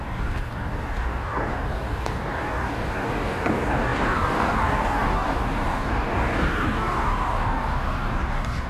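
A car passing by. Its tyre and engine noise swells from about halfway through and fades near the end, over a steady low rumble.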